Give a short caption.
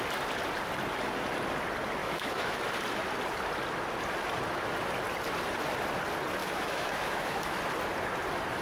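Steady rush and lapping of water in a shallow pool, with a few small splashing clicks now and then.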